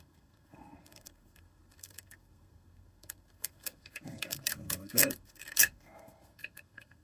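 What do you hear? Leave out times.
Lock pick and tension wrench working inside a 5-pin Medeco cylinder: scattered small metallic clicks as the pins are lifted and turned.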